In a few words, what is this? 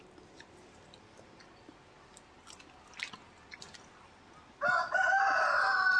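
rooster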